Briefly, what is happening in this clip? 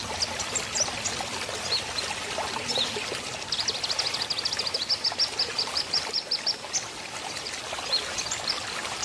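Shallow rocky stream rushing and babbling over stones. Over it a bird chirps, with two longer runs of quick, evenly repeated high notes and scattered single chirps.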